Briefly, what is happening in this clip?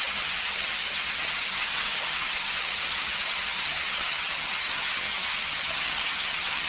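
Waterfall running steadily: an even rush of falling water with no pauses.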